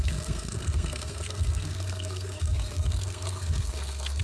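Water pouring and trickling, over irregular low thuds.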